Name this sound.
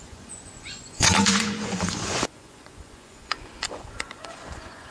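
rifle shot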